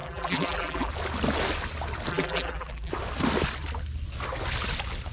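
Water sloshing and splashing irregularly, over a steady low rumble.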